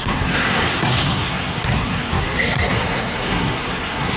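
A basketball bouncing on a hardwood gym floor, with scattered thuds and a couple of short high sneaker squeaks during a pickup game, under background voices.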